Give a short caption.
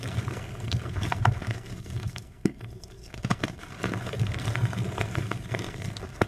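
Hands crushing and crumbling blocks of reformed gym chalk: a continuous crunchy, gritty crackle, with sharp cracks as pieces snap apart.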